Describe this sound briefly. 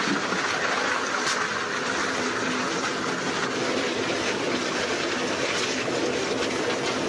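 Industrial crushing machine running under load, a steady dense mechanical clatter with a faint hum underneath.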